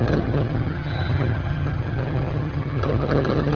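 Motorcycle engine running while the bike is ridden through street traffic, heard from the bike itself, with road and wind noise. The low engine hum is steady and eases a little in the second half.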